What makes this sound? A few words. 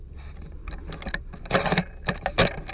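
airsoft rifle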